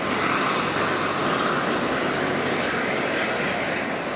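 V/Line VLocity diesel multiple unit pulling away along the line, its diesel engines running under power in a steady rush of noise that fades slightly toward the end.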